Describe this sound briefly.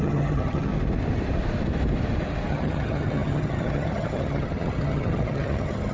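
Tracked combine harvester running steadily in the distance as it cuts the crop, heard as a continuous low engine drone with irregular rumbling surges.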